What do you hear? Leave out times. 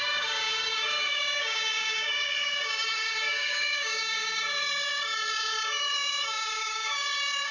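German two-tone sirens (Martinshorn) of fire engines on an emergency run, several at once, each stepping between its high and low tone out of step with the others.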